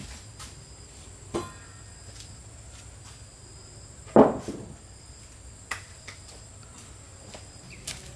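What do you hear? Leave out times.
Irregular knocks and thuds of wood being handled and struck, about a dozen over the stretch.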